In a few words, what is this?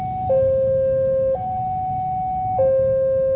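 level crossing alarm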